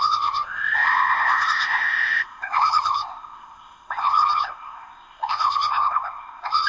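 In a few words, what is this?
bird calls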